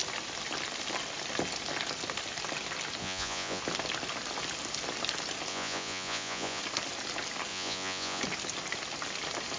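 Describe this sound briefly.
Batter-coated chicken pieces deep-frying in hot oil.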